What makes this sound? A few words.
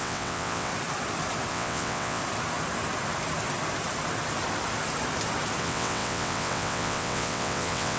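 rain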